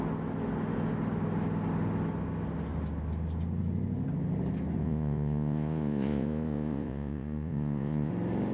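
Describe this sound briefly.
New 331-cubic-inch Ford small-block V8 in a Mazda Miata, heard from inside the car as it pulls through the gears. The engine note climbs in pitch and drops back at each shift, several times over.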